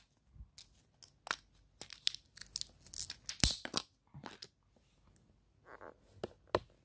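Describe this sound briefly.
Plastic blister packaging on a cardboard backing being peeled and torn open by hand.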